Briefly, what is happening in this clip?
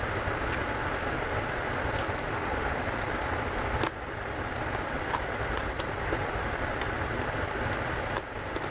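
Close-up eating sounds, with chewing, crunching and mouth clicks of rice and fried fish eaten by hand. Under them runs a loud, steady rumble and hiss that drowns much of the detail.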